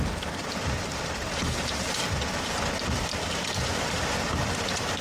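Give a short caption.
Heavy rain pelting a car's windshield and roof, heard from inside the car: a steady hiss with frequent dull low thuds from heavy drops.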